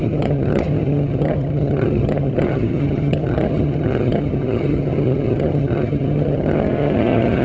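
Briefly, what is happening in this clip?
Sport ATV engine running hard as the quad is ridden over a dirt track, its revs rising and falling as the throttle works, with rattling from the machine over the bumps.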